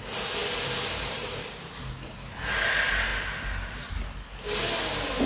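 A person breathing audibly: about three long, hissing breaths in and out.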